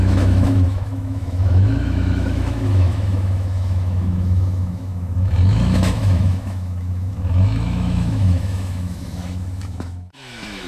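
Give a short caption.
Toyota Land Cruiser 80-series (FZJ80) straight-six engine running and revving up and down as the truck pushes through deep snow.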